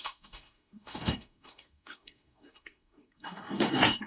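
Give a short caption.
Crispbread being bitten and chewed, crunching in a few short bursts.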